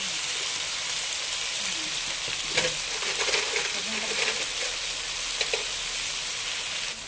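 Diced tomatoes and onions sizzling steadily in hot oil in a pan, with a spatula scraping and stirring against the pan a few times. The sizzle drops a little quieter near the end.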